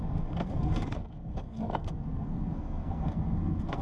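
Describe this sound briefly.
Duramax LB7 6.6-litre V8 turbo-diesel of a Chevrolet Silverado 3500 dually pushing snow with a V-plow. It is heard as a loud, low rumble inside the cab.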